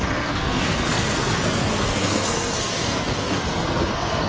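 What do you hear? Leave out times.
Boeing 737-800's CFM56 turbofan engines on final approach, a steady jet noise that swells.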